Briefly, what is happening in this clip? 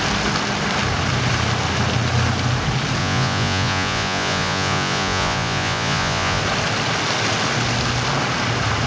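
Ground-level dancing fountain: many water jets shooting up and splashing down onto the wet pavement in a steady rush of falling water, with a low uneven rumble underneath.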